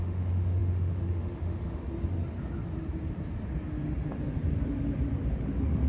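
Street traffic: a motor vehicle's engine running close by, a steady low hum that grows louder toward the end.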